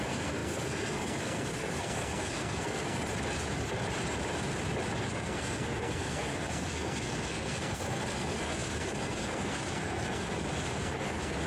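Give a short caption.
Long freight train of railway tank cars rolling past close by, the wagons' wheels clattering steadily on the rails.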